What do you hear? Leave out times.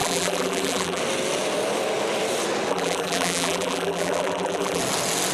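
Several demolition derby cars' engines running loud and hard, their pitch repeatedly rising and falling as they rev.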